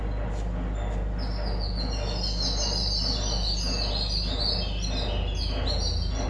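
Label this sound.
birds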